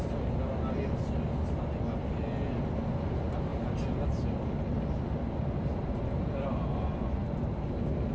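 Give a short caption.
Steady drone of a coach travelling at motorway speed, heard from inside the passenger cabin: engine and tyre noise at an even level.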